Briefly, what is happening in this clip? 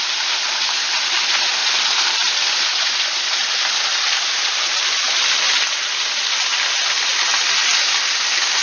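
Small waterfall splashing into a rock pool.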